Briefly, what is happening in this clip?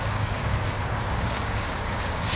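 Dogs' paws running and scuffing through dry fallen leaves, a few short rustles over a steady low rumble.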